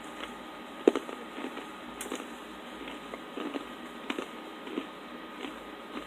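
Someone biting into a crunchy French army chocolate biscuit and chewing it: one sharp crack about a second in, then a string of small irregular crunches.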